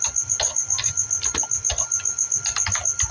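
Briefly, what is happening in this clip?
Computer keyboard typing: irregular runs of keystrokes, with a steady high-pitched whine underneath.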